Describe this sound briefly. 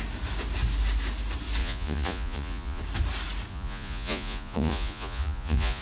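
A wet wipe rubbing over a door around its lever handle: faint scattered rustles and light knocks.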